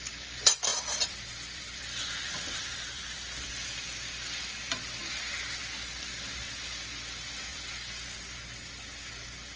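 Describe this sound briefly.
Salmon fillets frying in butter in a frying pan: a steady sizzle.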